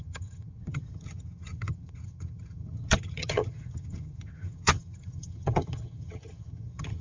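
Dried flood mud being scraped and picked off a car's wiring harness by hand and with a thin tool, with a scattering of sharp clicks and knocks; the loudest come about three and five seconds in.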